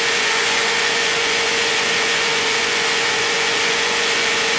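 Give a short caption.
2010 BMW S1000RR's inline-four engine held flat out at high revs, a steady loud drone with one strong unchanging tone, under heavy wind rush. The bike is holding its top speed, with no rise or fall in pitch.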